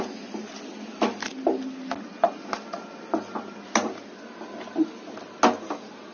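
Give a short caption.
Wooden spatula scraping and knocking against a metal kadai as thick, sticky cornflour halwa is stirred without pause.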